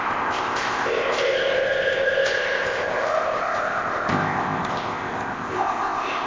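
Ice hockey play in an indoor rink: steady noise of skating with scattered sharp knocks of sticks, puck and boards, and voices calling out from players and spectators.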